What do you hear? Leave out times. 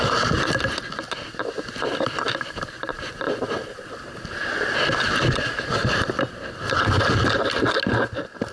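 Muffled scraping, rubbing and knocking of the camera against a scuba diver's regulator hoses and gear as the diver moves, with irregular clicks over a surging wash of noise.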